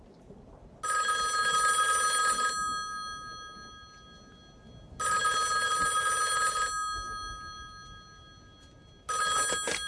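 Touch-tone desk telephone's bell ringing: two rings of about a second and a half each, about two and a half seconds apart. A third ring is cut short after about half a second as the handset is lifted from the cradle with a brief clatter.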